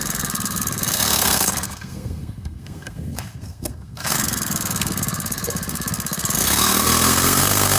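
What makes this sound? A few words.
brush cutter engine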